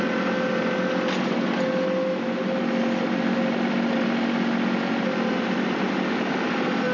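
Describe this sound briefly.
Compact farm tractor engine running steadily while the tractor carries a round hay bale on its front loader.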